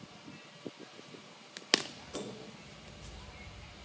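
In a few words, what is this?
cricket ball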